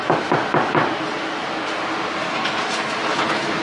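Four quick knocks on a cabin door, about four a second, each louder than the last, over a steady low hum.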